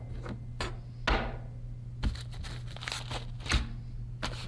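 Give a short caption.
Small steel hardware (a bolt, a drill bit, a coil spring) set down by hand on a wooden workbench.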